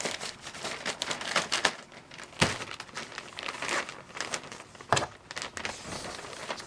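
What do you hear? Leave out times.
Black plastic poly mailers crinkling and paper sheets rustling as folded sweatshirts are handled and packed into them, in irregular crinkles and rustles with a few sharper crackles.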